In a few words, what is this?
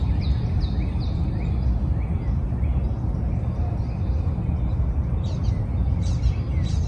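animal call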